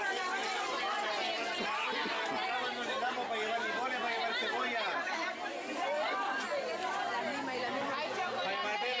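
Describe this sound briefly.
Crowd chatter: many overlapping voices of shoppers and vendors talking at once in a busy open-air market, a steady babble with no single voice standing out.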